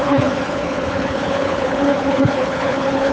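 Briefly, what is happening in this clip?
Honey bees on an open brood frame, a mass of workers humming steadily at a low pitch, the buzz swelling now and then.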